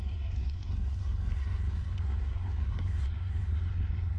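Steady low drone of an idling engine running throughout, with a faint click about three seconds in.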